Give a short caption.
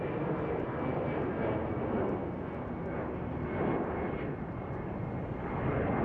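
Iberia Airbus A320-family airliner's twin jet engines at takeoff thrust as it lifts off and climbs away: loud, steady engine noise with a high whine that slowly falls in pitch, the rumble swelling and fading in waves.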